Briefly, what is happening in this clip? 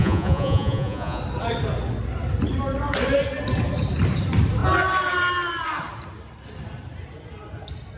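Indoor volleyball play in a large, echoing gym: sharp smacks of the ball being hit and bouncing, amid players' voices calling out and talking.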